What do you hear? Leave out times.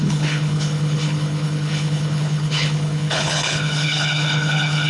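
Steady low electrical hum with a few light clicks and knocks.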